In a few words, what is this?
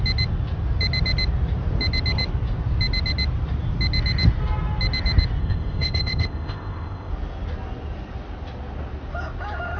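alarm clock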